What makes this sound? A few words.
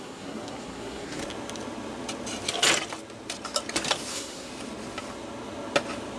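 plastic parts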